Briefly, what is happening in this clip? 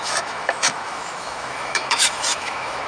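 Kitchen knife working on a wooden chopping board while dicing tomatoes: scattered light knocks of the blade on the wood and short rubbing scrapes as the diced tomato is pushed across the board.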